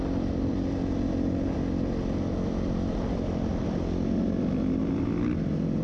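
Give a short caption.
Four-stroke dirt bike engine running at road speed.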